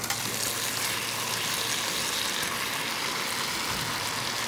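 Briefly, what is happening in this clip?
Wild boar stir-fry with vegetables sizzling in a wok in a thick oyster-hoisin sauce glaze: a steady frying hiss.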